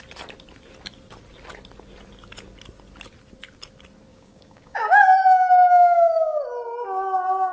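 A young giraffe chewing, with soft crunching and clicking. About four and a half seconds in, a wolf howl takes over: one long, loud, clear call that slides slowly down in pitch and drops to a lower note near the end.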